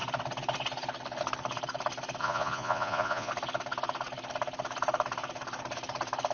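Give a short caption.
Scroll saw running steadily, its fine blade stroking rapidly up and down as it cuts a fretwork pattern in thin plywood.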